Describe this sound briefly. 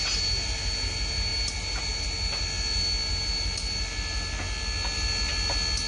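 Union Pacific Big Boy 4014 steam locomotive standing with a steady low rumble and a steady high tone, as its front coupler is swung out by hand, giving a few scattered metal clinks.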